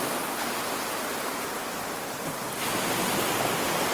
Soundscapes > Nature
SeaShore Wave 1
wave, seashore